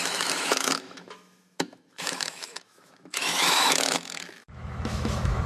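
Cordless impact wrench running lug nuts onto a wheel in three short bursts. About four and a half seconds in, a steady low rumble of the Scout's Nissan SD33T turbo-diesel engine takes over.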